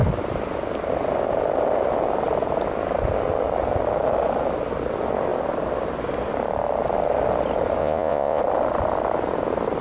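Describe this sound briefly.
Breeding chorus of common frogs (Rana temporaria).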